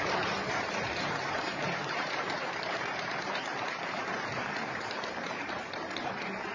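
Audience applauding steadily, slowly dying down.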